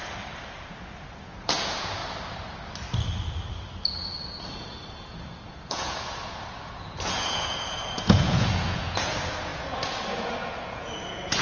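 Badminton rally: about seven sharp racket hits on a shuttlecock, a second or two apart, each ringing in the hall's echo. Short squeaks of court shoes on the wooden floor and a few heavy footfalls come between the shots.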